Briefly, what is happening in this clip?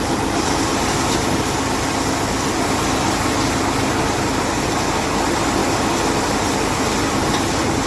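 Tractor-driven Samrat thresher running while crop is fed into its hopper: a loud, steady mechanical drone of the tractor engine and the spinning threshing drum.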